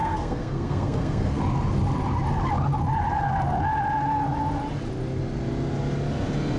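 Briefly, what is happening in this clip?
Car engine running steadily under repeated tyre squeals, heard from inside the cabin.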